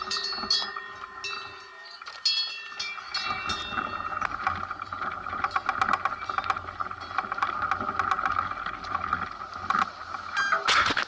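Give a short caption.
Mountain bike on a loose gravel climb: tyres crunching over stones, with clicks and rattles from the bike and a steady noise behind.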